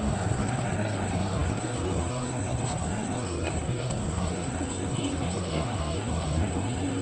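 Steady, high-pitched insect trill over a low outdoor rumble, with a few faint ticks.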